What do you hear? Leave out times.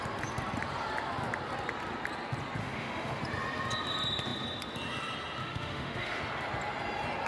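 Indoor volleyball rally: the ball being hit.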